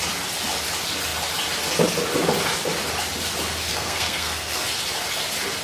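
Steady hiss of rain, with a few faint soft knocks of things being handled about one and a half seconds in.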